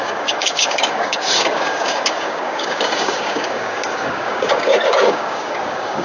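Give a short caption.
Irregular clicks, knocks and light clatter of the STOL CH 750's cabin door and its latch hardware being handled.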